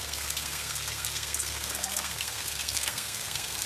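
Pouring rain falling on wet ground: a steady, even hiss dotted with the small ticks of individual drops.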